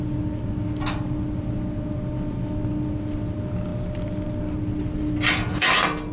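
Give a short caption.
Brief metallic clicks and clatters from gloved hands handling flexible metal conduit and fittings at an electric valve actuator.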